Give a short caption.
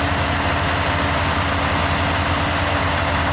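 Heavy machinery diesel engines running steadily, a deep, even drone that holds one speed.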